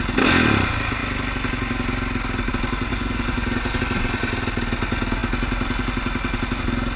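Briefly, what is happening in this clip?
Dirt bike engine idling steadily.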